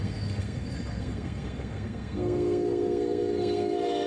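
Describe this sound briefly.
Freight train of tank cars rolling past with a steady rumble.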